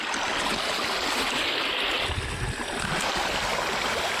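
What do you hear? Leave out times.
Steady rush of river water flowing over rocks. In the first part there are several low thumps and knocks, after which the water noise runs on evenly and a little quieter.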